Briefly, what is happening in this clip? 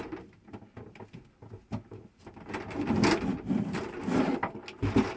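Shower door panels being worked loose by hand: an irregular run of clicks, knocks and rattles from the panel frames in their tracks.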